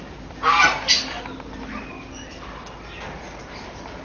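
A goose honking twice in quick succession, loud, about a second in.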